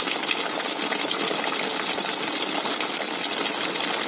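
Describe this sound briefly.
Rainwater dripping fast and hard: a dense, steady patter of many small drops, with fine ticks of individual drops throughout.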